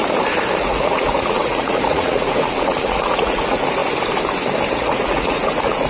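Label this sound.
boiling pot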